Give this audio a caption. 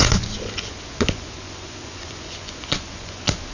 Sound effects > Other
ruffling cards
paper, ruffling, cards